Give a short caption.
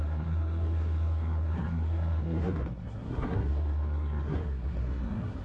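Small Tohatsu 9.9 outboard motor running steadily at speed, pushing a light plastic boat through choppy sea, with wind and water noise; its pitch shifts a couple of times.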